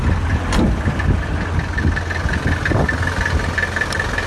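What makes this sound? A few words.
diesel engine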